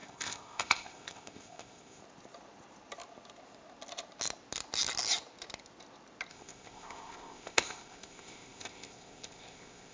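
Hand driver unscrewing the 8 mm bolts that hold the stator on a Yamaha T60 outboard, with scattered metal clicks and short bursts of clicking as the tool works. One sharp click comes about seven and a half seconds in.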